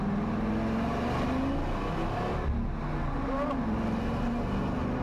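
Ford Triton 6.8 L V10 running through a 2.5-inch X-pipe exhaust and revving hard under full acceleration. Its pitch climbs, dips briefly about halfway through, then climbs again, while the rear tires spin and lose grip on the pavement.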